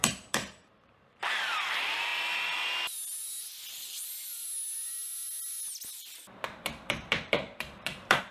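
A few sharp hammer taps on a centre punch marking the wall, then a corded electric drill starts with a whine about one and a half seconds in and runs for about five seconds, boring a hole into the wall. It is followed by a quick run of sharp knocks.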